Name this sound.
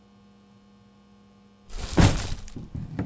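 paper bag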